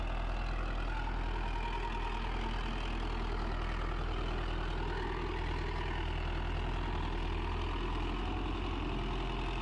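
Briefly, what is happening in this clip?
Mahindra Yuvo Tech+ 585 DI 4WD tractor's four-cylinder diesel engine running steadily under load while it pulls a five-tine cultivator through ploughed soil.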